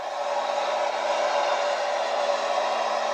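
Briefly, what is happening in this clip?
Modified tractor-pulling tractor's engine running steadily at full throttle under load as it drags the weight sled, a loud continuous tinny roar.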